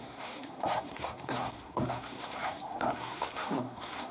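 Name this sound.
wooden spoon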